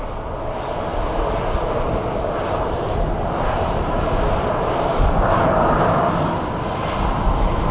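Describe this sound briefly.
Boeing 737-800's CFM56-7B jet engines running as the airliner goes by, a steady loud rumble and hiss. A thin engine whine slowly rises in pitch, and later another falls in pitch.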